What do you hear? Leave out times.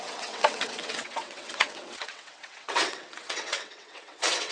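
Rain pattering steadily on tent fabric, with handling noises over it.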